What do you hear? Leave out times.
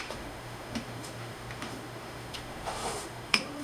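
Metal spoons scraping and clinking in cups of chocolate dessert as two people eat, with scattered sharp clicks.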